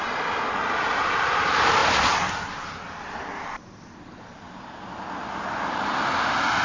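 BMW 730d (E65) with its 3.0-litre straight-six turbodiesel driving past twice: tyre and engine noise swell as the car approaches and passes, peaking about two seconds in. The sound cuts off abruptly about three and a half seconds in, then builds to a second pass-by near the end.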